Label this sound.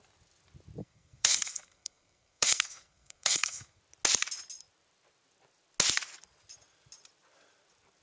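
rifle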